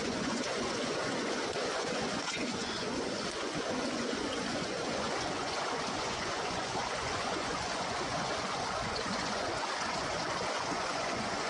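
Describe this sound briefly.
Small rocky stream running steadily over stones. A few light clicks.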